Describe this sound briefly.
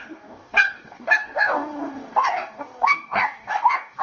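Ten-day-old Labradoodle puppies squealing and whining: many short, rising and falling cries that overlap with hardly a pause.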